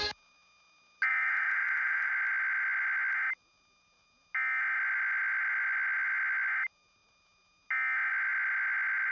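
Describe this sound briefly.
Emergency Alert System tones broadcast over FM radio, opening a test tornado warning.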